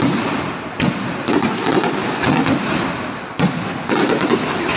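Aerial fireworks shells bursting in a display: a dozen or so sharp bangs, some coming in quick clusters, each trailing off in a fading rumble before the next.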